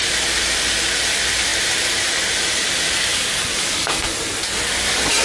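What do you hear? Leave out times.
Garlic and food sizzling on a Blackstone flat-top griddle.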